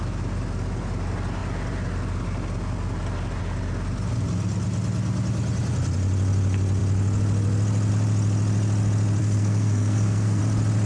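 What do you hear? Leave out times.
Oldsmobile Cutlass engine idling with a steady low note.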